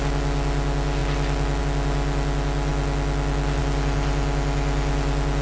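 Steady low electrical hum with a buzz over a faint hiss; it does not change.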